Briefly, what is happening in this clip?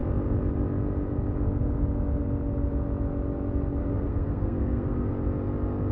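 BMW F 900 XR's 895 cc parallel-twin engine running through its stock exhaust, heard from the rider's seat on the move.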